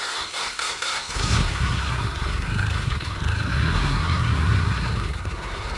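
Freshly built Mitsubishi Lancer Evolution X's turbocharged 2.0-litre four-cylinder (4B11T), on its first start: the starter cranks it for about a second, then the engine catches and runs for several seconds before dying away near the end. It runs in a way the owner calls not healthy and weird, and a check engine light comes on.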